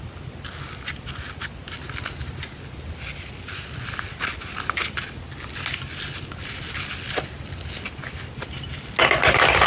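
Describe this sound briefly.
Hands working glossy slime: soft sticky crackles and small pops as it is stretched and pulled.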